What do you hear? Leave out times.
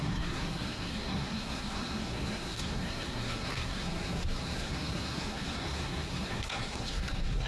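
Wind buffeting the microphone.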